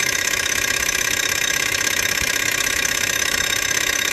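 Small stainless-steel hot-air Stirling engine running steadily, its pistons, linkage and flywheel making a fast, even mechanical clatter. It is running under load, driving a small generator that is supplying about 100 milliamps.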